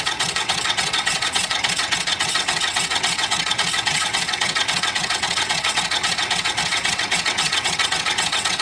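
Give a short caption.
Home-built single-cylinder engine with new rotary valves running on compressed air at about 200 RPM: a fast, even ticking of the valve gear and crank over a steady hiss of air.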